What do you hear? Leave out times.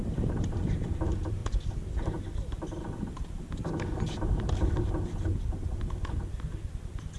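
Wind rumbling and buffeting on an outdoor camera microphone.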